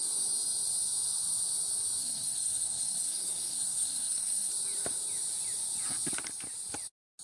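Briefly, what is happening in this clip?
Dense chorus of night insects, a steady high-pitched shrill drone.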